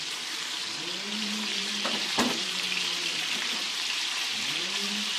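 Cut-up bacon frying in hot bacon grease in a cast iron skillet, with a steady sizzle. There is a single sharp knock about two seconds in.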